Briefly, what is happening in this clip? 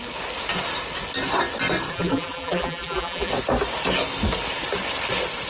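Metal spoon stirring and scraping a tomato mixture frying in oil in a metal pot.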